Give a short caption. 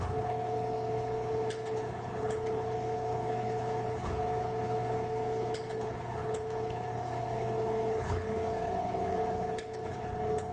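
Elb Perfekt B9 horizontal surface grinder running under power: a steady machine hum made of several held tones, with scattered light clicks.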